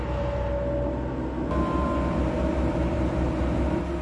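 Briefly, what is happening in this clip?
Skid steer loader's engine running as it carries and lifts an engine block on its forks, its pitch shifting several times.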